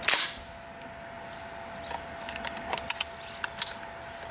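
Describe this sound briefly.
Metallic clicks of shells being loaded into a 12-gauge shotgun.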